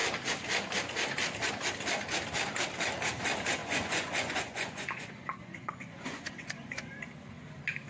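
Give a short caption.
Bull-powered gear toka machine (fodder chaff cutter) running.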